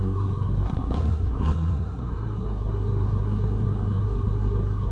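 Yamaha Raptor 250 quad's single-cylinder four-stroke engine idling steadily, its top end freshly rebuilt. Between about one and two seconds in the note wavers and there are a couple of short knocks.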